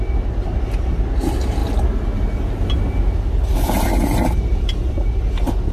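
A person slurping ramen noodles once, noisily, about three and a half seconds in, with a few light clicks of chopsticks against the food container. A steady low hum runs underneath.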